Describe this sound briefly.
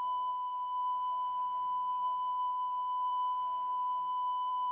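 Television test-signal tone sounding with colour bars.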